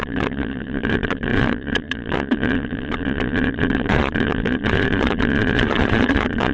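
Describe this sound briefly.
Mountain bike riding over a gravel dirt road: a continuous rumble of tyres on loose gravel with frequent rattling knocks as the camera is jolted, and wind on the microphone.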